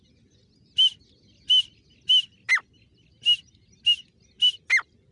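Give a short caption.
Female grey francolin calling.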